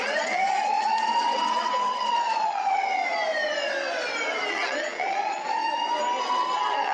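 A siren wailing in slow rises and falls, climbing, sinking back and climbing again about five seconds later, over a background of noise.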